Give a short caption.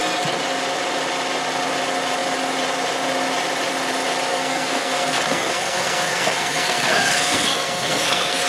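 iRobot Roomba robot vacuum running: a steady whir from its vacuum motor and brushes with a constant hum, a lower motor tone that comes and goes, and a few short knocks.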